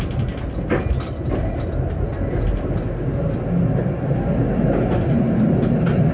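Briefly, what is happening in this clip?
A tram running along the rails.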